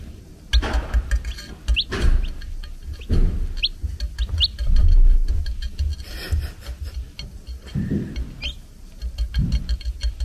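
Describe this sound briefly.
Young chicks peeping in short, high, thin chirps scattered throughout, over bursts of rapid soft tapping as a chick pecks at apple slices on a plate.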